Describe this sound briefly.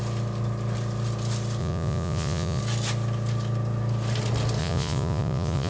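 Inside the cabin of an HB-E300 series hybrid railcar pulling away and gathering speed.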